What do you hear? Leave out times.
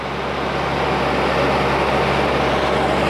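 Compact tractor's diesel engine running steadily while its front-loader forks lift and tip a trailer loaded with heavy wet hay.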